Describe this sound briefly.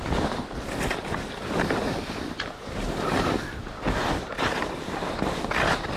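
Backcountry skis sliding and turning on snow on a downhill run.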